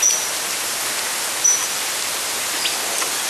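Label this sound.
bird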